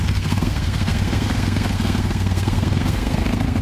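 Motorcycle engine idling close by with a loud, steady, even rumble.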